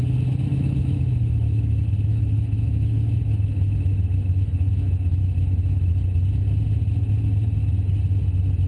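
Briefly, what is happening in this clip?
Race car engine running hard at speed, heard from inside the stripped cockpit.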